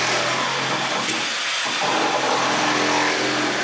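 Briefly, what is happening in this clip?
Compact one-handed cordless reciprocating saws, a Milwaukee M18 Hackzall and a Kobalt 24V brushless, running at speed and cutting through nails standing in a wooden board.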